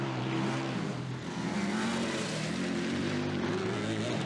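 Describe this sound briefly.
Dirt bike engine revving, its pitch climbing and dropping over and over as the throttle is worked and the gears change.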